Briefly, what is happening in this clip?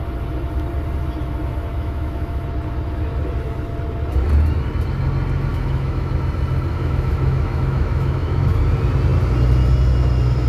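VDL DB250LF double-decker bus heard from the upper deck, its engine rumbling as it pulls away and accelerates.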